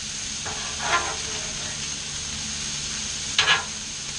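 Diced potatoes, zucchini and onions sizzling steadily on a Blackstone flat-top griddle while metal spatulas stir them. The spatulas scrape across the griddle once about a second in and twice in quick succession near the end.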